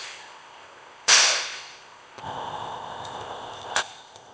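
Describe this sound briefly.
Umarex Colt SAA CO2 .177 BB revolver shooting.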